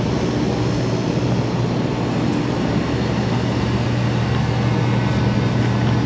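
A steady low mechanical hum under an even wash of outdoor background noise, unchanging throughout.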